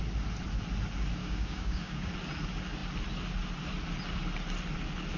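Wind on the microphone: a steady low rumble with a light hiss and no distinct events.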